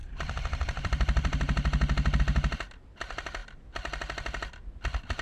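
Airsoft electric machine gun with a drum magazine firing on full auto: a rapid train of shots with the gearbox motor humming under it, one long burst of about two and a half seconds, then three short bursts.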